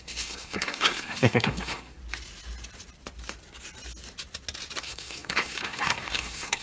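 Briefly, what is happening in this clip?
A large sheet of newsprint rustling and crinkling as it is unfolded and turned, in irregular bursts.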